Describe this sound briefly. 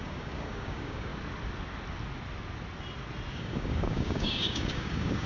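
Street traffic and road noise heard while moving along a road, with wind rumbling on the microphone.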